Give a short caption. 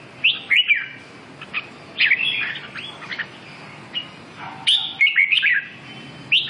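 Red-whiskered bulbul singing.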